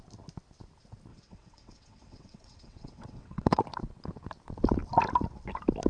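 Knocking and rattling of a spear shaft being handled and hauled in underwater with a speared fish on it, heard as irregular clusters of sharp knocks from about three and a half seconds in, muffled by the water.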